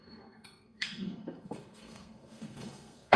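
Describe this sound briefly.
Soft, scattered clicks and clinks from squeezing lemon halves in a metal hand-held citrus press and pouring the juice into a small glass jar.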